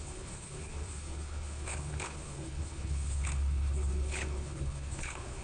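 Computer mouse clicking about six times, with sharp separate clicks over a low rumble that swells in the middle.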